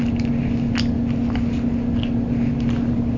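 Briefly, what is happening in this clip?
Shorthaired dachshund puppy biting and chewing a piece of dried jerky, a run of short, sharp crunches at uneven intervals. A steady low hum runs underneath.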